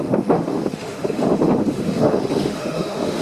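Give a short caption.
Gusty wind buffeting the microphone, over the distant, steady hum of an outboard motor pushing a small inflatable boat at speed.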